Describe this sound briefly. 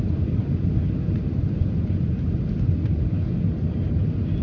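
Steady low rumble inside an airliner's cabin in flight on approach, the even drone of engines and airflow heard from a window seat.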